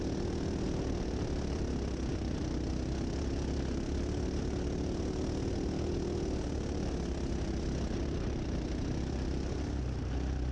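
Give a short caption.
Predator single-cylinder four-stroke racing-kart engine running hard at speed, heard up close from the kart, its pitch rising and falling a little as the throttle changes.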